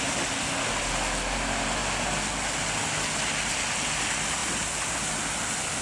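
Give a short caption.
Road traffic on a wet street: vehicles passing with tyres hissing on wet asphalt.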